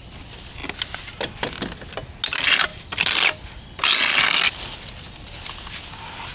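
A few light clicks, then three scraping strokes of a putty knife across textured exterior render, the last one the loudest and longest: scraping excess crack filler off the wall.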